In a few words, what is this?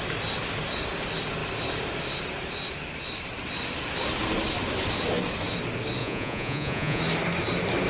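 insect chorus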